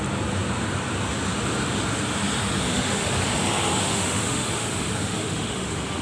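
Elevated metro train running along a viaduct, heard as a steady rushing rumble blended with distant city traffic, swelling slightly about midway.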